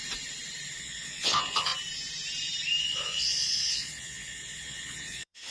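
Forest insects keeping up a steady high-pitched chorus, with one sharp knock about a second in from the stick and saw being handled.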